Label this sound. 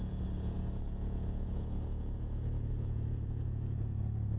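motorcycle engine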